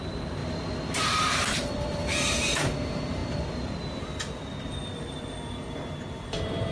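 Epson SureColor P6000 large-format inkjet printer running during a print job: two short noisy mechanical passes about a second and a half and two and a half seconds in, over a faint steady whine, with a few light clicks later on.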